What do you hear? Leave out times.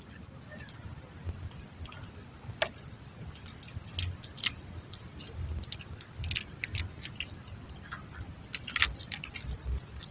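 Scattered light clicks and ticks of a fishing rod, reel and line being handled.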